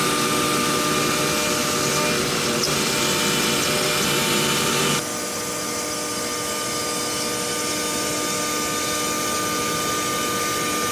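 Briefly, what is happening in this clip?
CNC router spindle whining steadily with a stack of steady tones while a 1/8-inch compression bit cuts Baltic birch plywood.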